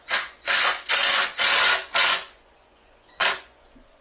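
Cordless impact driver hammering wood screws into pine two-by-fours in a series of short rattling bursts, most of them in the first two and a half seconds and one more about three and a half seconds in.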